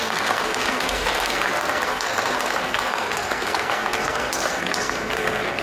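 Audience applauding, a dense patter of clapping that thins slightly near the end.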